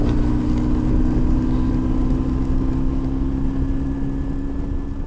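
BMW R1150GS's air/oil-cooled boxer twin running at a steady cruising speed, with wind and wet-road noise, fading out over the last few seconds.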